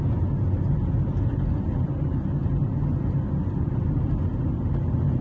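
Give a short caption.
Steady road noise from inside a moving car's cabin.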